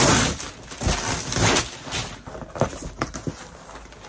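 Brown packing tape ripped off a large cardboard box in a noisy tearing burst, followed by a series of short knocks and scrapes of cardboard as the box is cut and pulled open.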